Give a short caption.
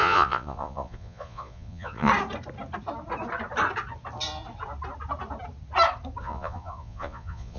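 Chickens clucking, with scattered short calls throughout.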